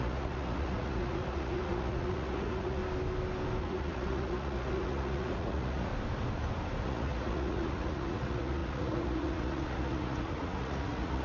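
Yurikamome rubber-tyred automated guideway train running, a steady rumble with a motor whine. From about seven and a half seconds in, the whine falls gradually in pitch.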